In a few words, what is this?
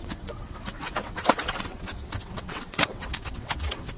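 coffee capsules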